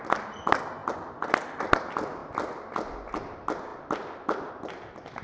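Steady rhythmic hand clapping, about two and a half claps a second, each clap ringing in the large sports hall; the claps thin out near the end.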